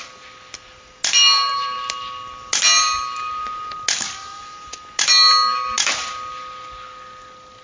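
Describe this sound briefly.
Smith & Wesson M&P 22 pistol with a Liberty Cans Lucky Bee suppressor firing about eight single shots at an irregular pace, each a sharp muffled crack.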